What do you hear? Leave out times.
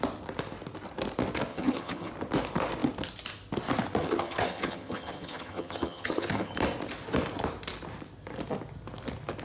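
Plastic packing film crinkling and tearing while scissors cut open a wrapped parcel: irregular sharp crackles and snips.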